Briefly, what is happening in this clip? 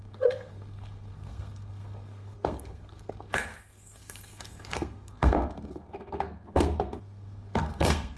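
A high-heeled shoe stepping on and crushing a run of small crunchy and soft objects, among them a foil pinwheel, soft modelling clay and small plastic slime tubs.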